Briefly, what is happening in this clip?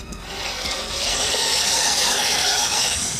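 Fayee FY003 RC crawler's small 180 brushed motor and plastic gear drivetrain whining under throttle as it climbs. It runs in two long stretches.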